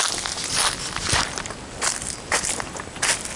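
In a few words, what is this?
footsteps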